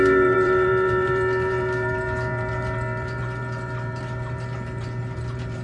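Howard Miller Lewis triple-chime wall clock striking the hour: one stroke right at the start, which rings on and slowly fades. This is the final stroke of the count, and the pendulum clock's ticking goes on faintly underneath.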